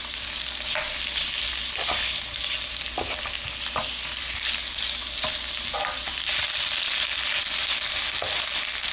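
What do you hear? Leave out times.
Rice cakes and minced garlic frying in oil in a nonstick pan: a steady sizzle.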